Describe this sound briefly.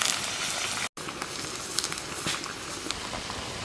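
Wood fire crackling under a pan of mussels boiling in water, a steady hiss dotted with many small clicks and pops.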